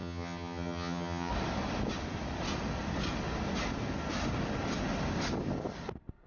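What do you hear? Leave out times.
Freight cars of a manifest train rolling past, wheels clicking over rail joints.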